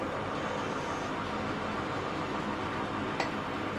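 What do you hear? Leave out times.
Small metal lathe running steadily while turning a slender metal rod down to make a slide valve spindle.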